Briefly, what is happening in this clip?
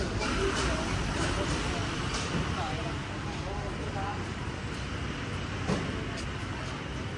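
Street ambience.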